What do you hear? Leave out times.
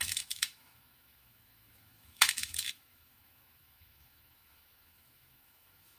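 Small glass and metal beads clicking as they are picked up and slid onto clear elastic bead cord.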